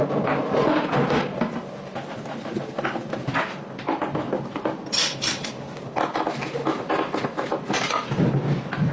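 Irregular metallic clicks, clinks and knocks of hand tools and parts as a pocket bike is reassembled: a wrench working a bolt on the aluminium swingarm, then the exhaust silencer being fitted into its mounting bracket.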